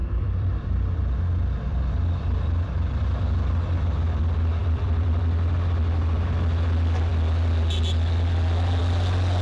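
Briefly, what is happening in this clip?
Hino dump truck's diesel engine approaching.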